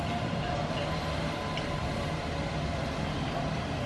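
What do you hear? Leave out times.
A boat's engine running steadily with an even low hum, heard from on board.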